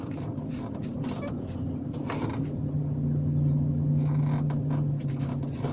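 Soft scratching strokes of a comb through the hairline of a lace front wig, over a steady low hum that gets louder about two and a half seconds in.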